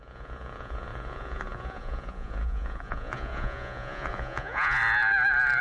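Motorcycle engine running as the bike rides along, fading in at the start. A loud, wavering pitched sound joins it near the end.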